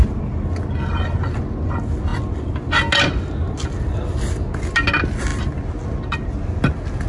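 Scattered metal clinks and knocks as a heavy steel disc and the steel bar through its hub are shifted and levered on a wooden board; one sharp knock about three seconds in is much the loudest.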